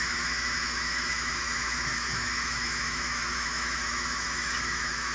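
A steady, even hiss that does not change. No distinct knife or cutting sounds stand out.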